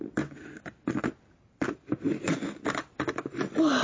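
Clicks and taps of a small plastic pony toy and its cardboard packaging being handled on a tabletop, opening with a quick fine rattle. A brief pitched hum from a voice comes near the end.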